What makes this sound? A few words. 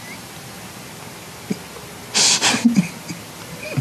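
baby sneeze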